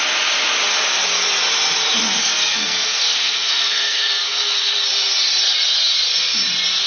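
Handheld electric circular saw running steadily as it cuts through a plywood panel, a loud, continuous, hissing whine.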